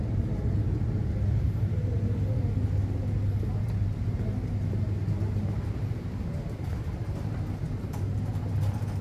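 Airport terminal concourse ambience: a steady low hum with faint, indistinct voices in the distance, and a few light clicks near the end.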